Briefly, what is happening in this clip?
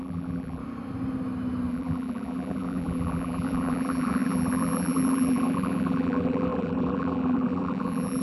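A Czech Railways diesel railcar arriving at the platform: its engine and wheel noise grow louder as it comes in, with high-pitched squeals from the brakes and wheels as it slows.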